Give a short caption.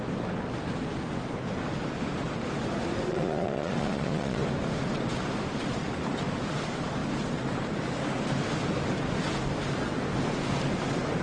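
Outboard boat engines running over the wash of water and wakes, with wind on the microphone.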